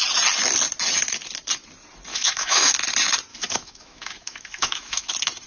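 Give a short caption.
A translucent protective wrap crinkling and tearing as it is peeled off a spoon knife's handle by gloved hands.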